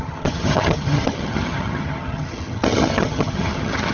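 Aerial fireworks display: sharp bangs of shells bursting, about four in quick succession in the first second and a half and another cluster of about four around three seconds in, over a steady low rumble. The uploader takes the shells for 5-inch mortars.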